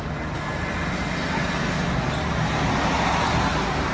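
Steady low rumble of road traffic going by in the background, swelling a little about three seconds in.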